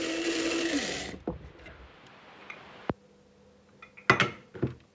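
Electric blade coffee grinder running as it grinds raw rice into flour; its motor winds down and stops about a second in. A few knocks follow as the grinder's lid and cup are handled, the loudest about four seconds in.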